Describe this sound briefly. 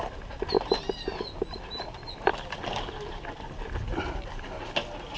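Knocks, clanks and scrapes of hands and shoes gripping and stepping on an old greenhouse's metal frame during a climb.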